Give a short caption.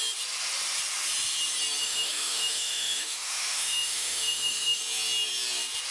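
Angle grinder with a thin cut-off wheel making a run of short cuts into the rim of a domed steel disc. The motor's whine drops each time the wheel bites into the steel and climbs back between cuts, over and over.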